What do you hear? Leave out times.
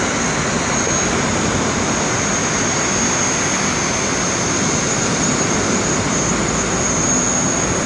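DJI Mavic Pro quadcopter's propellers whirring steadily, with a high whine over a wash of wind and surf noise.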